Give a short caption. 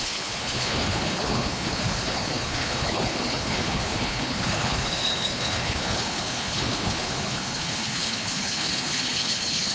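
Automatic wire mesh welding machine running: a steady industrial din with hiss and a thin high whine held through much of it, with faint irregular knocks.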